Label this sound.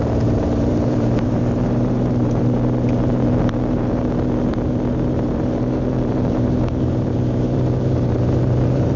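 airplane engine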